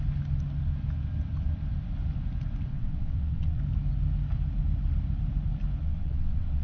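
Harbour tugboat's diesel engine: a low, steady rumble as the tug motors past.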